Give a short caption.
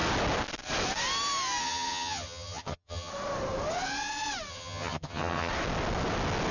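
Racing quadcopter's Cobra 2204 2300kv brushless motors on three-blade props, heard from the onboard camera: a steady rush of props and wind at speed.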